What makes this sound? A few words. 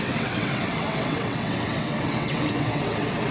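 laser cutter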